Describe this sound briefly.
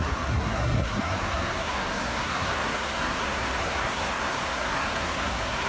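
Creek water running over a shallow rocky riffle, a steady rushing noise.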